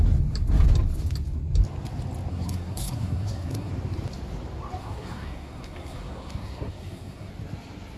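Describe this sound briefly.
Keys jangling with clicks of handling.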